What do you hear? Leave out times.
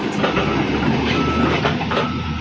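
Cummins diesel engine of a LiuGong 939E crawler excavator running under load, with irregular clanking and clicking from its steel tracks as the machine turns.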